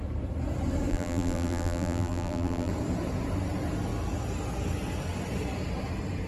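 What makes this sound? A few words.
road traffic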